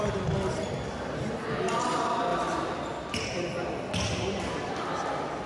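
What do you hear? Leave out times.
Badminton play on a gym court: sharp racket hits on the shuttlecock and short, high sneaker squeaks on the court floor, echoing in the large hall, with people talking indistinctly in the background.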